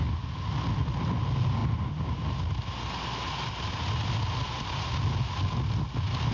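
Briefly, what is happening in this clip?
Great horned owl hooting.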